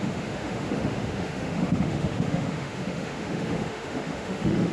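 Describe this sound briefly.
Thunder rolling over falling rain.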